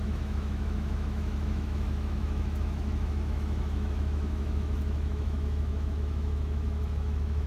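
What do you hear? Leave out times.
A loud, steady low motor hum.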